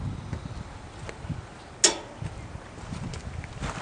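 Wind buffeting the microphone as an uneven low rumble, with one sharp click about halfway through.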